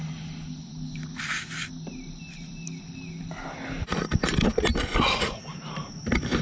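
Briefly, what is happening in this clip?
Splashes, knocks and clatter of a largemouth bass being landed and handled beside a plastic kayak, in scattered short bursts.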